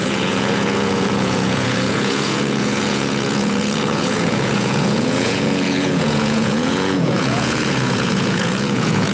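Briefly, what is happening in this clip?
Several small demolition derby cars' engines running together, revving up and down over and over in overlapping glides, loud and continuous.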